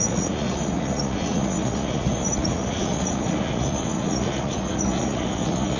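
Syil X5 CNC milling machine's table drive whirring steadily as the table is jogged slowly along its axis with the MPG handwheel, with faint regular ticks.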